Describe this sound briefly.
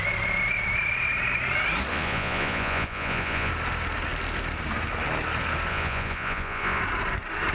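Redcat RC buggy's motor whining at speed, its pitch rising and falling with the throttle, over a steady low rumble of the chassis and sand, heard from a camera mounted on the car.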